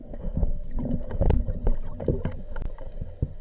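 Underwater sound picked up by a diver's action camera in its housing: a muffled water rumble with scattered knocks and bumps as the diver handles the speargun. The loudest is a sharp knock about one and a half seconds in.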